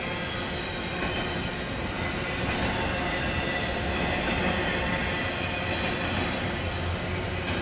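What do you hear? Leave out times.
Double-stack intermodal freight train's well cars rolling past: a steady rumble of steel wheels on the rails with faint, thin squealing tones from the wheels.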